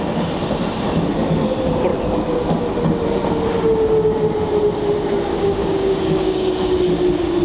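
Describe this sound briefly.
Meitetsu 7000 series Panorama Car rolling past along the platform: rumbling wheel and running noise, with a single whine that falls slowly and steadily in pitch.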